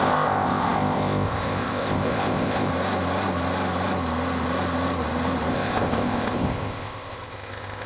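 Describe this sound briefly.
GAZ Sobol 4x4 van's engine revving under load as the stuck van tries to drive out.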